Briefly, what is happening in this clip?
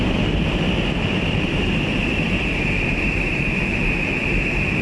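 Fans of a large wind chamber running to spin up an indoor tornado vortex.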